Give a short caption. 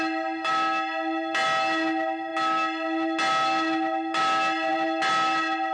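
Church bell swinging and ringing.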